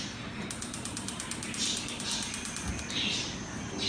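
Gas stove's electric spark igniter clicking rapidly, about a dozen clicks a second for about two seconds, as the burner knob is turned to light the burner.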